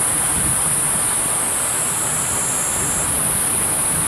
桃米溪, 紙寮坑, 桃米里 - Sound of water and Insect
Bridge, Insect sounds, Sound of water, The sound of thunder
Zoom H2n MS+XY +Spatial audio